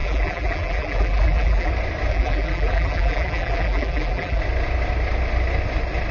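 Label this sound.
road traffic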